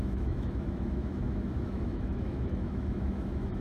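Sydney suburban train running at speed, heard from inside the carriage: a steady low rumble of wheels on the track and the car in motion.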